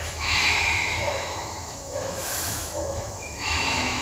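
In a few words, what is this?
breathing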